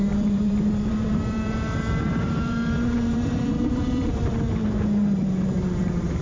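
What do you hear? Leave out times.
Rotax 125cc two-stroke kart engine heard from on board, its note climbing as it accelerates along the straights and dropping as it slows for the corners, several times over the lap.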